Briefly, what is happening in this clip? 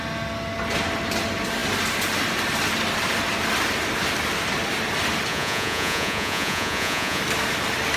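Fully automatic horizontal hydraulic waste-paper baler running: steady machine noise with a constant hum from its hydraulic power unit.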